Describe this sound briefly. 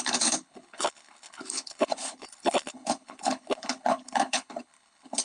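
Steel pipes being handled on a workbench, with intermittent clinks, knocks and scrapes as they are moved against each other.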